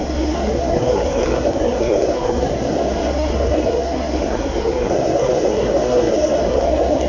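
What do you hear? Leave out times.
Konstal 105Na tram running along the track, heard inside the driver's cab: a steady rumble of wheels on rail with a low motor hum.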